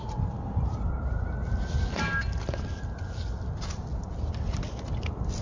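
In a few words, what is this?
shovel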